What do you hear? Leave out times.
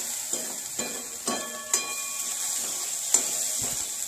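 Chopped onion sizzling in hot oil in a kadhai while it is stirred and fried to brown.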